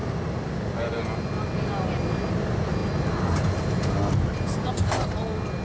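Car engine and tyre noise heard from inside a moving car's cabin, a steady low rumble, with a few short knocks in the second half.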